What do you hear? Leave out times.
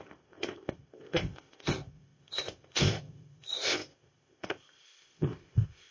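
Irregular knocks, clunks and rattles of hands working in a cramped wiring compartment, pulling bundles of wires and loosening the ground wire's terminal on an RV distribution panel.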